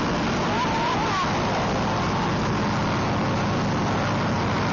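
North American T-6 Texan's nine-cylinder Pratt & Whitney R-1340 Wasp radial engine running loud and steady on the ground, propeller turning while the smoke system pours out oil smoke.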